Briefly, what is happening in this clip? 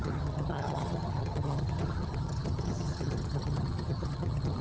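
Steady low wind rumble on the microphone.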